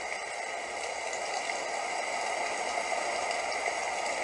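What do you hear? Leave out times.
Steady rain: an even hiss with scattered small ticks of drops.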